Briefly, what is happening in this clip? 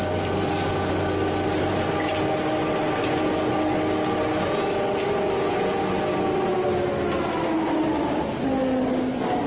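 Detachable chairlift terminal machinery whining.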